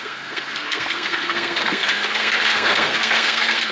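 Rally car's engine running while its tyres run over a gravel forest road, heard from inside the cabin. The road noise grows louder about two seconds in.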